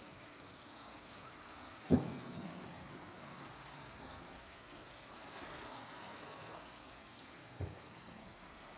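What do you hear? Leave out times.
Distant aerial fireworks shells bursting.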